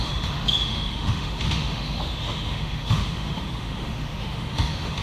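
Volleyball rally: several sharp smacks of hands and arms hitting the ball, spread a second or more apart, with short high squeaks of sneakers on the sport-court floor.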